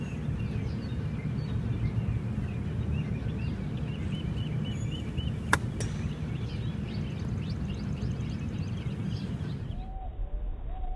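One sharp click about five seconds in as a golf club strikes the ball on a chip shot, over a steady low rush of outdoor noise and birds chirping. Near the end a dove coos repeatedly.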